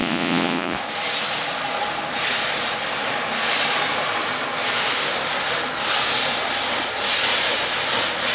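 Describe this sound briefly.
Railway coaches rumbling past at close range.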